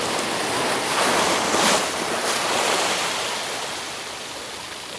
Soundscapes > Nature
Ocean Pier - Churning, Sloshing Waves, Salt Spray
Waves breaking against a concrete pier. Recorded with a Zoom H2n in 4 channel surround mode
beach, breaking, breaking-waves, coast, coastal, crashing, lapping, ocean, pier, relaxing, sea, sea-shore, seashore, seaside, shore, splash, splashing, spray, surf, tide, water, wave, waves